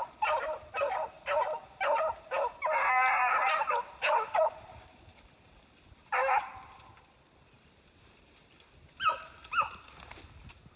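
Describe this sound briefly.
Rabbit-hunting hounds baying on a rabbit's trail: a rapid string of short barks mixed with longer bawls, several voices overlapping at times.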